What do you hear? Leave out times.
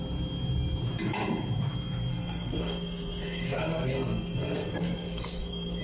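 Metal spoon knocking and clinking against a cooking pot of lentil soup, a few sharp knocks spread through the stirring, over a faint steady hum.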